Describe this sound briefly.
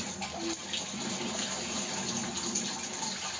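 Water running steadily from a wall tap and splashing into a plastic bucket and basket in a small tiled bathroom.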